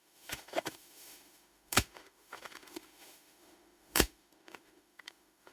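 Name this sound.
chopping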